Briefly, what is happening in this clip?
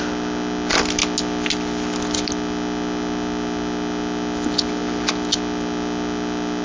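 Steady electrical hum with scattered sharp clicks.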